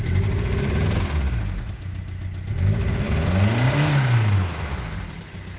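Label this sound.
diesel engine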